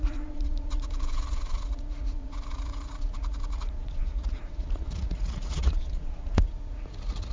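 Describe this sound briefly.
Graphite pencil scratching and shading on drawing paper in short, uneven strokes, picked up close by a microphone clipped at the drawing wrist, with frequent low rubbing knocks from the hand and wristband.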